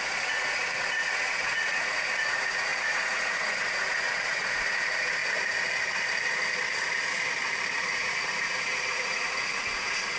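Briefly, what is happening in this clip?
Model railroad freight train rolling past: a steady mechanical running noise of wheels on track with an engine sound, easing slightly in level as the cars go by.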